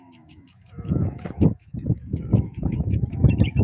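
Dromedary camels vocalizing: a run of low, rough grunts that starts about a second in and grows louder toward the end.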